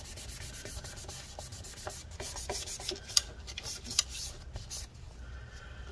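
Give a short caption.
A paper towel wiping and rubbing on the metal battery bay of a MacBook Pro case, drying up rubbing alcohol and dissolved battery-adhesive residue, in many quick scrubbing strokes.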